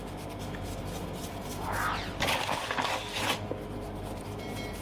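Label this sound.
flour dusting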